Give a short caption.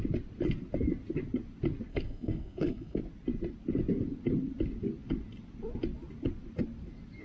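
Hens pecking feed from a plastic feeder pan right by the microphone.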